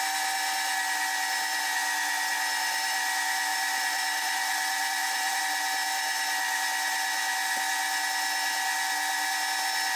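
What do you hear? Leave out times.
Electric meat grinder with a sausage-stuffing tube running under load as filling is pushed through into the casing.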